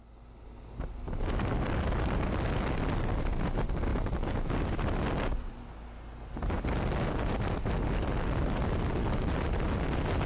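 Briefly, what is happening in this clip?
Loud rush of air from a 2004 Goodman 3.5-ton heat pump's outdoor fan blowing onto the microphone.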